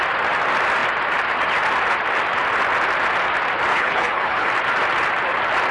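Studio audience applauding, loud and steady.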